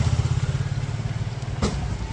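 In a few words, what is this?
motorcycle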